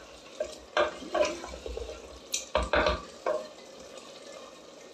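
Wooden spoon stirring and scraping thick spinach-and-chicken curry in a clay pot, a few irregular scrapes and knocks in the first three and a half seconds, then quieter. The curry is being fried (bhuna) once its water has dried off.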